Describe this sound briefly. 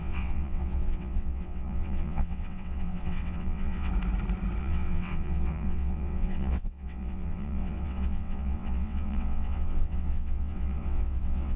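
Wind rushing and buffeting over the microphone of a handlebar-mounted camera on a fast bicycle descent, over the hum of all-terrain tyres on asphalt, a steady tone that wavers a little with speed.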